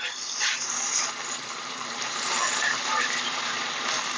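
Diced bacon and green onions sizzling in a hot wok, stirred with a spatula, with a few light scrapes and clicks about a second in. The sizzle starts just after the beginning and grows slightly louder.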